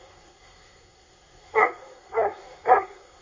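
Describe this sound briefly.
A small Havanese dog barking in short, high yaps.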